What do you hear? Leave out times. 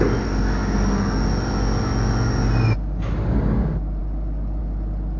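Syil X5 Pro CNC milling machine cutting aluminium stock.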